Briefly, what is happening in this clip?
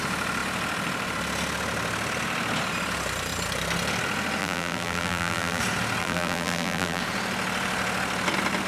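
Diesel tractor engine running while its hydraulic front loader scoops green fodder and lifts it into a mixer wagon. The engine note shifts a few times as the load changes.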